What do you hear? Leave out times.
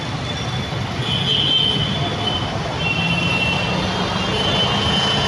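Busy road traffic with vehicle horns honking.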